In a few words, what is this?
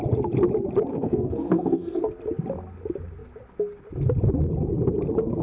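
scuba bubbles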